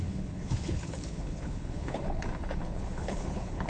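Pickup truck engine running steadily with tyre noise as it turns onto a gravel lane, heard from inside the cab. A brief knock comes about three-quarters of a second in.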